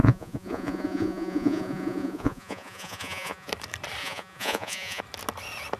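Small clicks, taps and scrapes of nuts being threaded by hand onto the screws of a self-bailer fitted in a plastic dinghy hull. A steady hum runs for about two seconds near the start.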